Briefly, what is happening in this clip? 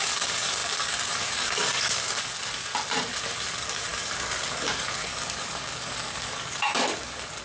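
Sliced onion, garlic and canned sardines sizzling in oil in a metal wok, the sizzle slowly dying down. A few sharp metal knocks against the wok come through it.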